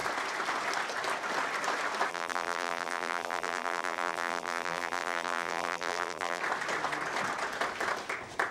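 Audience applauding, a dense steady clapping from a roomful of people that drops away sharply near the end.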